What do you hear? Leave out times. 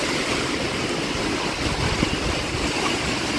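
Hurricane wind, a continuous rushing noise that swells and eases in gusts and buffets the microphone.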